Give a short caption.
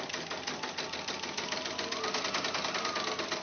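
CNY E900 computerized embroidery machine running a test stitch-out with its covers off, the needle bar pounding in a fast, even rhythm as the hoop steps the design along.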